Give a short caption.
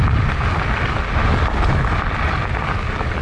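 Fatbike tyres rolling over a gravel and loose-stone track, heard through a handlebar-mounted GoPro: a steady low rumble and wind on the microphone, with many small rattles and knocks from the stones and bike.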